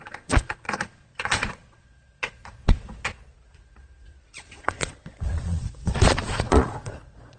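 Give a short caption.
Scattered thumps and knocks against a door, from a cat jumping up and pawing at it to be let out.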